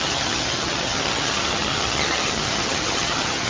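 Steady, even rushing noise with no distinct events, like running water.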